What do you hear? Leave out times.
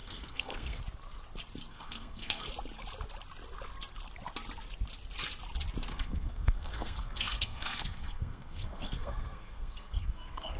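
Pond water sloshing and splashing irregularly around a man wading chest-deep and groping underwater with his hands.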